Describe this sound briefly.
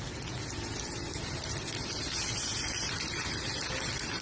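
Tofu cubes sizzling in hot oil in a nonstick frying pan: a steady hiss with a few sharp pops.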